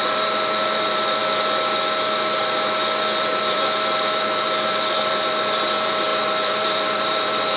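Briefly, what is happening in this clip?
Hydraulic winch test stand running: the hydraulic pump and motor give a steady whine of several fixed tones over an even hiss.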